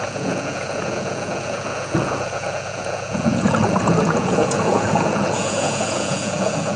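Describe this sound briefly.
Underwater ambience recorded by a camera in its housing.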